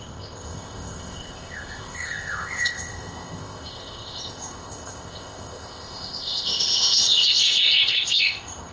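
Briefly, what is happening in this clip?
Birds calling outdoors.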